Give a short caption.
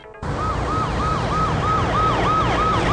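Emergency-vehicle siren in a fast yelp.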